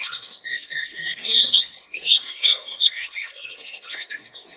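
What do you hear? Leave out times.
Oriental magpie-robin (kacer) singing continuously: varied high whistled phrases broken by several long, fast trills of rapidly repeated notes.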